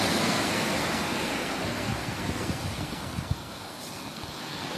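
Small sea waves washing onto a beach, a steady rushing noise, with wind buffeting the microphone.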